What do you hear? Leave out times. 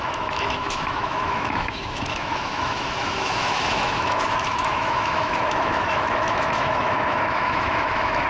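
A vehicle on the move.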